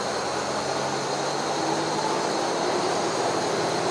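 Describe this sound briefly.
City bus running, heard from inside, with engine and road noise and some whine.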